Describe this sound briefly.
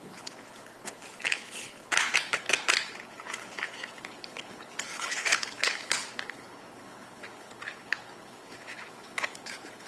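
Close-miked wet mouth sounds of licking and sucking a sugar-coated Sour Patch hard lollipop.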